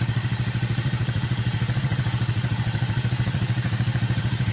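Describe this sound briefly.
Yamaha Vega Force's fuel-injected single-cylinder four-stroke engine, freshly rebuilt at the piston and top end, running steadily at idle without an air filter.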